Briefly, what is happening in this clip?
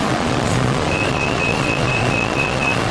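BTS Skytrain train with a steady hum and rumble inside the carriage.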